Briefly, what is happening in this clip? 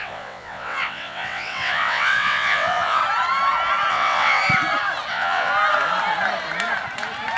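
Crowd of football spectators shouting and cheering a goal.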